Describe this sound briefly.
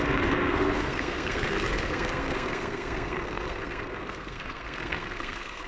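Riding noise of an electric scooter: wind rushing over the microphone and tyres rolling on a forest track.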